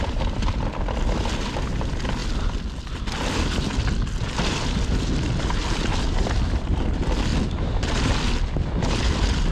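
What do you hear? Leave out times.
Mountain bike descending a muddy dirt trail: wind buffeting the camera microphone as a constant low rumble, with tyre noise and the bike clattering over bumps.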